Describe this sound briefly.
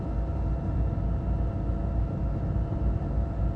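Helicopter cabin noise in flight.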